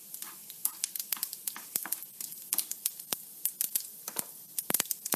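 Mustard and cumin seeds sizzling in hot oil, with mustard seeds popping in sharp, irregular cracks that come more often and louder after about a second. The popping is the cue in tempering that the oil is hot enough to add the ginger.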